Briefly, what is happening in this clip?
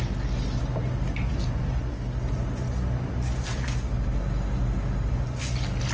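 A whisk stirring thick yogurt in a stainless steel pot.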